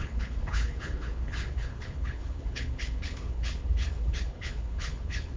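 Marker pen drawing short, quick strokes on a paper pad, a faint swish with each stroke, about two or three a second, as it draws blades of grass.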